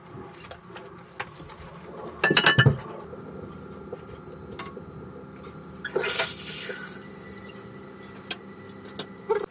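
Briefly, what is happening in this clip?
Scattered clinks and knocks of metal hand tools against a porcelain toilet and floor tiles, a few of them sharp and loud.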